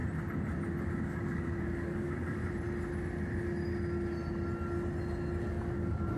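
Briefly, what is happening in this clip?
Heavy construction machinery running: a tracked excavator travelling on its tracks and a roller compactor working, a steady diesel drone with a steady high whine over it and a few short chirps.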